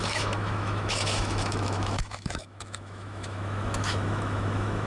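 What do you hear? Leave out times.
Scraping, rustling and knocking as a steel sand scoop and gloved hands are handled.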